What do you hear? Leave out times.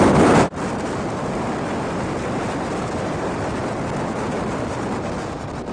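Roller coaster ride: wind rushing over the microphone and the rumble of the train running along the track.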